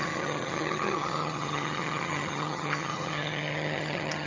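A steady engine hum, with one short sharp click about three seconds in.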